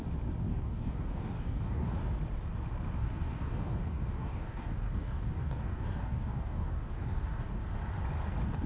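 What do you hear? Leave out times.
Wind rushing over the microphone of a bike-mounted camera while riding along a cycle path: a steady, deep rumble.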